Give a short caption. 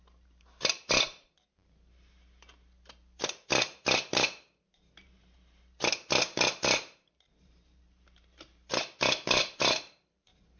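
Pneumatic air hammer with a snub-nose bit driving wheel studs back down into a Ford F-150 front brake rotor and hub assembly.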